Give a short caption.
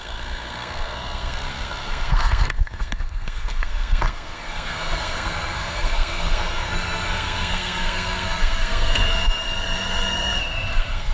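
Polini-tuned Piaggio Ciao moped's single-cylinder two-stroke engine under riding load.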